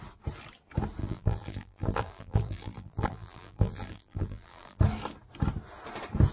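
Ratchet spanner clicking in repeated short strokes, about two a second, as it tightens a nut on a threaded steel stud; the nut is drawing up tight.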